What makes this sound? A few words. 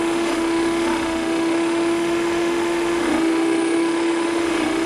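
wood chipper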